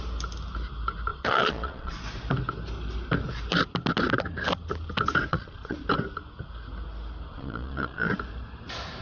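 Scraping, rustling and sharp knocks of handling noise as a handheld phone is moved about, the loudest knock about one and a half seconds in and a dense run of them in the middle. Under them is a low steady hum that fades about three and a half seconds in.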